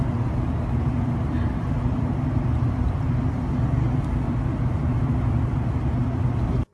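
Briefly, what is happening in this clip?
Steady low rumble of a running car engine.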